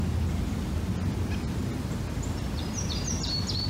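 A small songbird sings a quick run of short, high notes that step up and down, starting a little past halfway. Under it runs a steady low rumble.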